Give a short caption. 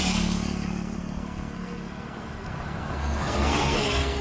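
Two small vehicles driving past one after the other.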